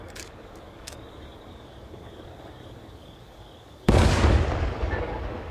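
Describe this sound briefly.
Aerial firework shells bursting.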